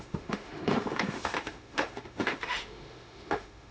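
Hands opening the black metal tin case of a BaBylissPRO trimmer: several light knocks and clicks as the lid is worked off and the case is handled.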